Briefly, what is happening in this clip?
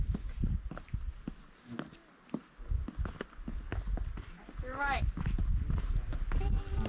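Footsteps on stone stairs, a run of short steps over a low rumble.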